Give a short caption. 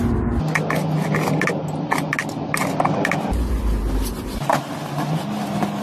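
Small metal parts of a disassembled angle grinder clinking against each other as they are handled and set down.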